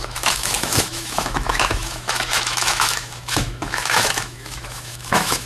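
Trading-card pack wrappers crinkling and tearing as packs are opened by hand, in a run of uneven bursts, with a sharp click about four and a half seconds in.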